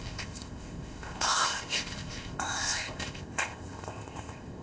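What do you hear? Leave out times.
Flat metal skimmer scraping and clinking against the inside of a metal pot while scooping out cooked rice.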